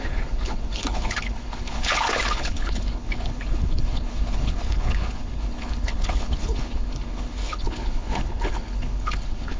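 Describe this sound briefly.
Gloved hands digging by hand through wet mud and standing water at the bottom of an old privy pit, with scattered scrapes and knocks.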